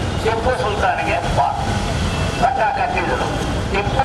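A man speaking through a handheld microphone, in bursts with short pauses, over a steady low rumble.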